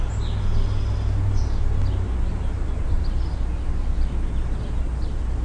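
Outdoor background: a steady low rumble with small birds chirping and whistling now and then.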